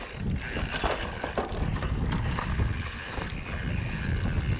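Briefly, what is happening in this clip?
Mountain bike riding down a rocky dirt trail: tyres rolling over stone and earth with continual rattles and knocks from the bike, and wind buffeting the microphone.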